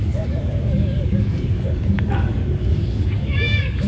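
A baby macaque gives a short, high-pitched, arching squeal near the end, over a steady low rumble.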